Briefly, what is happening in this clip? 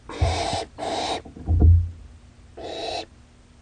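Barn owl owlets giving rasping, hissing food-begging calls.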